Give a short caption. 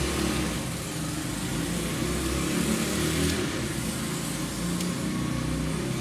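A motor engine running steadily, its low hum shifting a little in pitch now and then.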